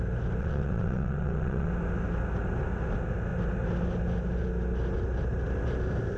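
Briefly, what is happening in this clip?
Motorcycle running steadily on the road, its engine note drifting slowly up and down over a loud, steady rushing noise.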